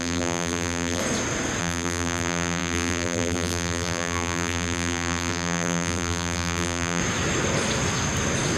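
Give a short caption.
Backyard outdoor ambience.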